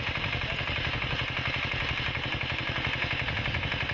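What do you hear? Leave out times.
KAMCO two-wheel power tiller's single-cylinder diesel engine running steadily as it ploughs, with a rapid, even beat of firing strokes.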